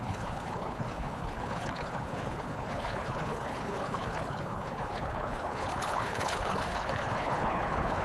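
Steady rush of river current with wind on the microphone, and a short cluster of faint clicks about six seconds in.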